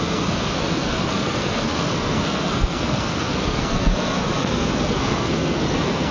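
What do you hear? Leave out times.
Rushing water of a small stream cascading over rocks, a steady loud rush.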